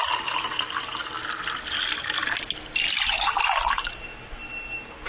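Water running and splashing in two stretches, the second louder and stopping about three and a half seconds in, then dying down to a faint trickle with a thin steady high tone.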